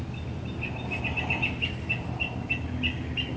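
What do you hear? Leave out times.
Small songbirds chirping and singing.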